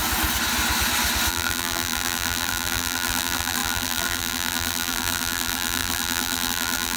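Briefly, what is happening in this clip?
Sawmill band saw running steadily as it rips a mahogany plank lengthwise: a loud, constant machine drone with a steady whine that holds unchanged.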